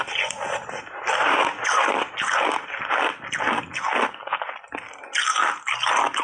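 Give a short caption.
Close-miked chewing of refrozen ice chunks coated in matcha and milk powder: rapid, loud crunching with a couple of brief lulls between bites.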